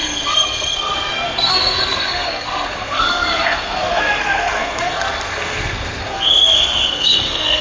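Many voices in a large echoing hall, with coaches and spectators calling out over one another. Several short high-pitched tones cut through, the loudest about six and a half seconds in.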